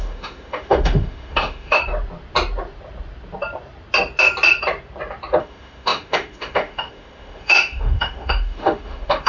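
Scattered light clicks and clinks of small hard parts being handled and fitted together, a few with a short ring, spread irregularly over several seconds.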